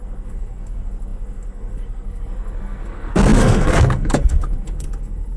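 Low steady hum heard from inside a vehicle with faint regular ticking, then about three and a half seconds in a sudden loud crash of a vehicle collision, followed by a second of clattering and knocks.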